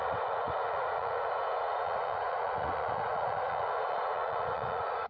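Loud, steady hiss of receiver noise from a 2m/70cm FM/D-Star mobile radio's speaker while it listens on the satellite's 70 cm downlink. The hiss cuts off abruptly about five seconds in, with a faint low rumble underneath.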